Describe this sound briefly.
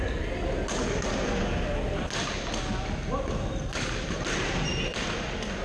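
Badminton rackets striking a shuttlecock in a rally: about eight sharp cracks at irregular intervals, ringing in a large gym hall, over a steady murmur of voices.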